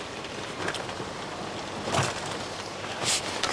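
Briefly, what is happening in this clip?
Several separate short knocks and scuffs over a steady low hiss.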